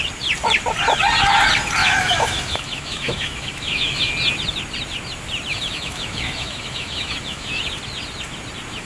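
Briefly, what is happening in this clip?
Water from a garden hose splashing and trickling faintly onto leaves and soil, with occasional bird calls in the background.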